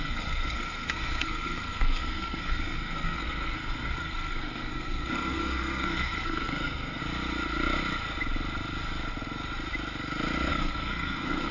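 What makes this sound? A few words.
dirt bike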